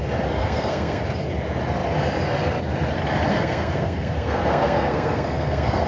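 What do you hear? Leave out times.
Coal hopper wagons of a freight train rolling past, steel wheels running on the rails in a steady rumble.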